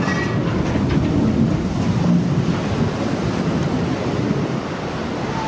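Steady rushing and splashing of water thrown up as a ship's hull slides into the water at its launch.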